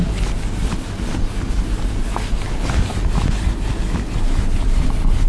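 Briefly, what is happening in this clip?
A handheld whiteboard eraser scrubbing marker ink off a whiteboard.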